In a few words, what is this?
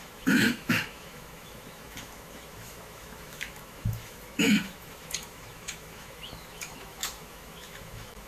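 throat clearing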